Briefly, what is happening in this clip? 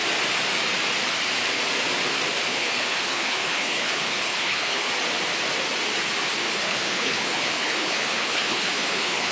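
Steady rushing hiss of an HO-scale model train rolling along the track, picked up by the camera riding on it.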